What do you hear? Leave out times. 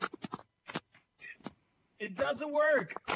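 Men's voices and laughter over a video-call connection.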